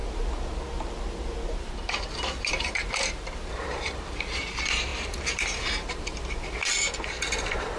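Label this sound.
handling clicks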